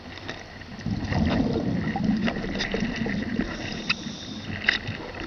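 Underwater ambience picked up through a camera housing. A low bubbling rumble starts about a second in and lasts around two seconds, with scattered sharp clicks and crackles over it.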